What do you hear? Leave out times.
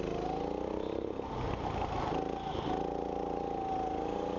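A racing go-kart's small petrol engine heard from the driver's seat, running hard on the throttle.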